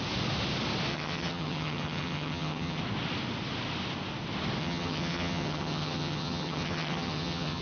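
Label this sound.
ocean waves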